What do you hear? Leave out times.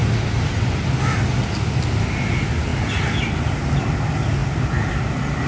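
Outdoor ambience: a steady low rumble with several short bird calls scattered through it.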